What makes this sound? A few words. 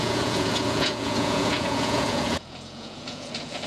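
backhoe loader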